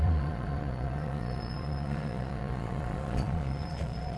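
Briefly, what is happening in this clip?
MTR M-Train coming to a stop.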